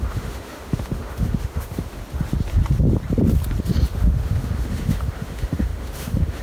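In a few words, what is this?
footsteps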